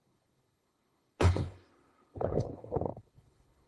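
Kitchenware being handled on a countertop: a single sharp knock about one and a half seconds in, then a rougher cluster of clattering knocks a second later.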